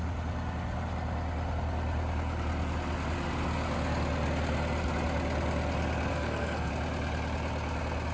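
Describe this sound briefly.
Massey-Harris 44 tractor engine running steadily at low revs as the tractor is driven slowly, a constant low hum.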